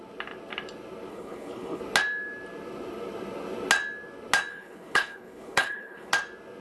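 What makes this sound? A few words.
hammer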